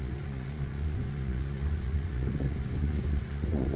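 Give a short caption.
Motorboat engine running steadily at a constant pace, a continuous low drone with occasional short bursts of rushing noise over it.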